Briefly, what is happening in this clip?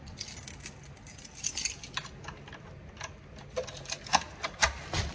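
A bunch of keys jangling, a run of irregular light clicks.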